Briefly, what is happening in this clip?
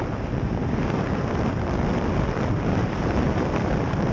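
Snowmobile engine running steadily at riding speed, mixed with wind buffeting the microphone.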